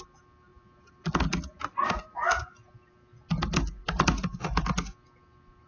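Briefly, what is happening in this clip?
Typing on a computer keyboard: quick runs of key clicks in short bursts, with pauses between them.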